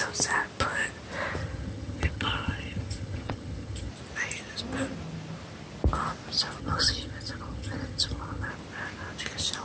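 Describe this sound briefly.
A woman whispering softly, in short breathy bursts.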